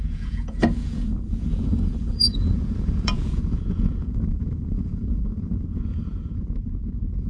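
Fire burning in a small wood stove fed with shredded branch chips, heard with the stove door open as a steady low rumble. Two sharp clicks cut through it, one about a second in and one a little past three seconds.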